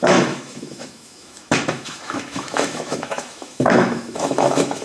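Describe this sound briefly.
Chunks of raw butternut squash being handled on a cutting board.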